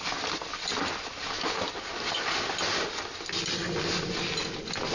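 Soft rustling of waterproof wader fabric with scattered small clicks, as a pair of chest waders is handled and pulled on.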